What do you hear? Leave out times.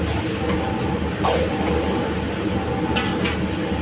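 A metal spatula clanking and scraping against a steel wok as chicken curry is stirred: a handful of sharp knocks.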